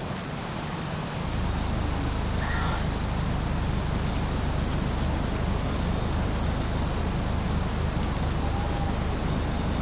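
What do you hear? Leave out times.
Crickets chirping at night: a continuous high-pitched trill, pulsing evenly.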